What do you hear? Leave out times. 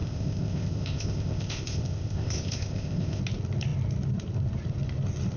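Wood logs burning in a fireplace: a steady low rush of flame with scattered sharp crackles and pops.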